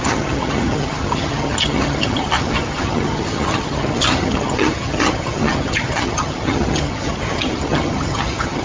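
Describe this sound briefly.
Close-miked mouth sounds of a person eating with his hands: steady chewing with irregular crisp crunches and wet clicks as raw long green chili and rice are bitten and chewed.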